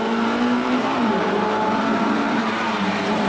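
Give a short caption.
Race-prepared Alfa Romeo slalom car driven flat out up a twisting mountain road, its engine revving high and falling back over and over with gear changes and lifts for the bends.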